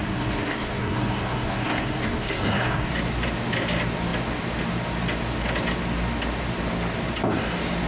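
Amiga 2000 disk drive clicking irregularly while it loads, over the computer's steady low hum.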